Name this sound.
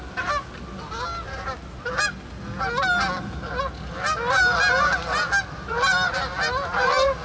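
goose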